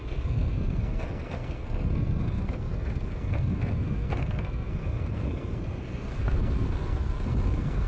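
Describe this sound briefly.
Wind rushing over the microphone with a vehicle's engine running underneath, moving at steady speed.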